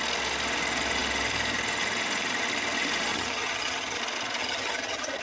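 Mini lathe turning a copper rod: a steady hum from the spindle motor and gearing, with the noise of the tool cutting the copper.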